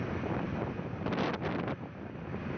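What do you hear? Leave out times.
Wind rushing and buffeting over the microphone of a phone carried on a moving motorcycle, loud and gusting, with the motorcycle's running engine underneath.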